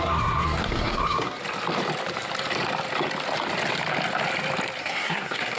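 A low droning hum with short repeated beeps stops about one and a half seconds in. After that, plastic toy trucks rattle and crunch as they roll over dirt and wooden planks, with scattered clicks. The sound drops out completely for a moment near the end.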